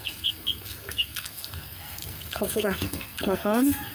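Domestic chickens clucking. There are a few short high peeps in the first second or so and a run of longer calls near the end.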